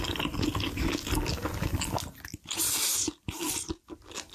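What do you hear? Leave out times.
Close-miked chewing and crunching of spicy sauce-coated fried chicken, a dense run of crackles and wet mouth sounds.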